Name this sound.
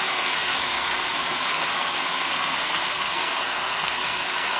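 frying steak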